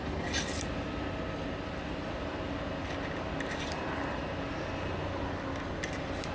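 Light clicks and taps, a few times, as a holly pen blank and metal bushings are slid onto a lathe's pen mandrel, over a steady low hum.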